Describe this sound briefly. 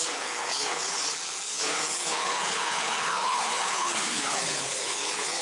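Several radio-controlled 2WD buggies racing, their motors whining in many overlapping tones that glide up and down as they speed up and slow down, over a steady hiss.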